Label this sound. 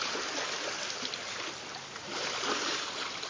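water splashing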